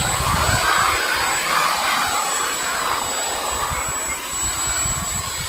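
Radio-controlled Sukhoi aerobatic model plane in flight, its motor a faint buzz that swells and fades as the plane manoeuvres.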